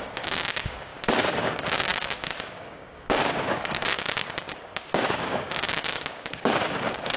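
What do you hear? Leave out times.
Amey consumer firework cake batteries firing.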